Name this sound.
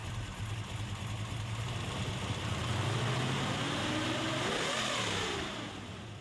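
car engine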